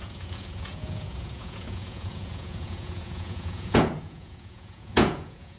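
Heavy diesel earthmoving machine, a bulldozer, running with a steady low rumble. Near the end come three loud knocks, a second or less apart.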